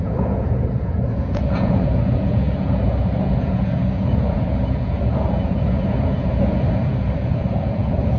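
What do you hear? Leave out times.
Heavy log-yard machinery running with a steady low rumble.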